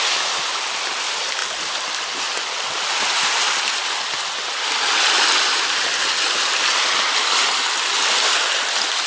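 Small sea waves washing onto a stony shore, a steady hiss that slowly swells and eases.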